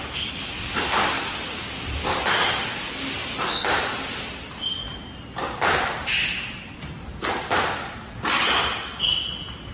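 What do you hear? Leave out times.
Squash rally: the ball is struck by racket strings and smacks off the walls in quick succession, each hit ringing with the court's echo. Short high chirps between the hits are sports shoes squeaking on the hardwood floor.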